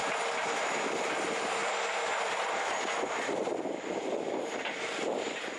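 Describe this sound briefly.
Caterpillar crawler bulldozer working: its diesel engine runs under load and the steel tracks clatter as the blade pushes soil to cut a V-ditch.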